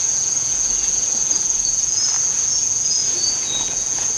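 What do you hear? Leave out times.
Steady high-pitched drone of insects, cricket-like.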